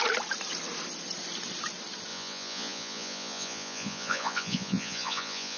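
Water trickling and dripping in a concrete tank of soaking paddy, with a short loud splash right at the start. A loud pitched call, a rooster's crow by its evenly stacked lines, begins just at the end.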